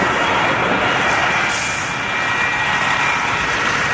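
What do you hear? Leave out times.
TMC RTS transit bus with a Detroit Diesel Series 50 diesel engine and Allison V731 automatic transmission, running with a steady rumble and a faint whine.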